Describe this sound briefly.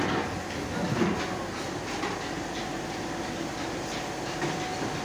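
Aluminium horn loudspeakers clanking and knocking as they are handled and stacked, with a few sharp metal knocks.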